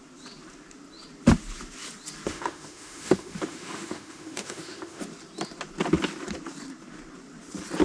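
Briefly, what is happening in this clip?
Hunting gear being handled at the open back of a car: scattered knocks and rustling.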